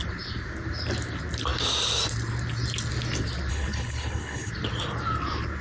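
A person chewing a mouthful of beef curry close to the microphone, with soft wet mouth clicks throughout. A single sharp click near the end is the loudest sound.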